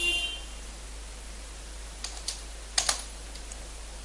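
Computer keyboard keystrokes: a few light clicks about two seconds in, then a louder pair about three seconds in, as a menu item's name is typed and Enter is pressed to move to the next line.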